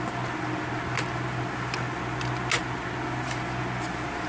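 Two sharp clicks, about a second in and again a second and a half later, from a hand handling model diesel locomotives on the track, over a steady low hum.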